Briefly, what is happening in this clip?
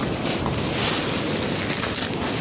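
Waves breaking on a beach, a steady rushing that swells and ebbs, with wind on the microphone.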